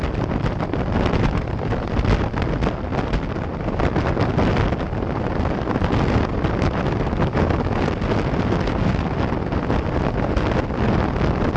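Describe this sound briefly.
Heavy wind noise buffeting a GoPro's microphone on a motorcycle at highway speed: a loud, steady rumbling rush with uneven gusts.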